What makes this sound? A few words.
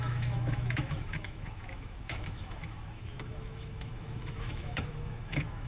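handbrake handle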